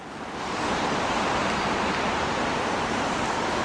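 A steady rushing hiss of noise, swelling in over the first second and then holding at an even level.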